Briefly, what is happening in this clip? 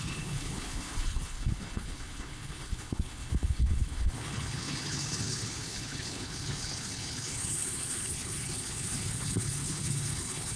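Water running steadily from the spout of an instant electric geyser and splashing below.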